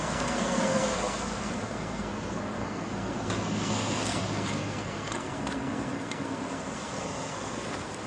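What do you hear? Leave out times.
Stovetop pressure cooker heating on a gas burner: a steady hissing noise with a faint low hum.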